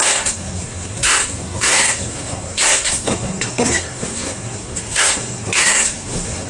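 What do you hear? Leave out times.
Packing tape pulled off the roll in a dozen or so short, rasping rips at irregular intervals, sealing a box, over a steady low hum.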